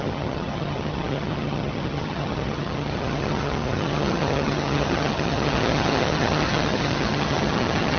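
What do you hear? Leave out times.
Small sea waves washing on a pebble shore, with steady wind noise on the microphone.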